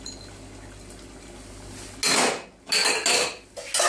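A spoon scraping and clinking against a bowl and a copper saucepan as grated provola cheese is worked in. It comes as several short strokes, beginning about two seconds in after a quiet start.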